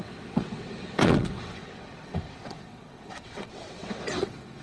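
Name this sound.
car door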